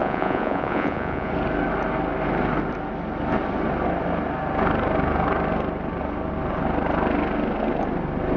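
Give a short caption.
Dauphin-type helicopter with a shrouded fenestron tail rotor hovering low, its rotors and turbine engines running steadily.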